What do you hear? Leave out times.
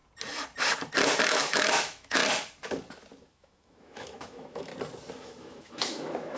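Wooden drawer boxes on metal side-mounted soft-close drawer slides, slid out and pushed back in several times: a rolling, sliding rattle from the telescoping slides.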